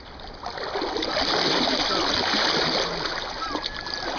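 A hooked silver (coho) salmon splashing at the surface of shallow river water. The splashing builds about a second in, is loudest around the middle, and eases off near the end.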